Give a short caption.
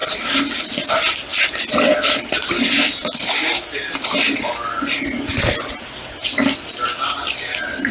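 Trading cards being handled and flicked through by gloved hands: faint rustling with scattered small clicks and snaps of card stock.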